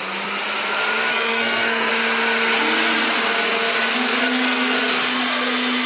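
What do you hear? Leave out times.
The electric motor-driven fans of a foam RC hovercraft whir continuously.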